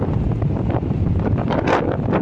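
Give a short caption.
Strong, blustery wind buffeting the microphone.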